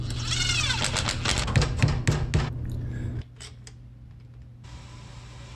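A screwdriver driving a screw into a 3D-printed plastic part: a squeak that rises and falls in pitch, then a run of sharp clicks and knocks. Near silence follows about three seconds in.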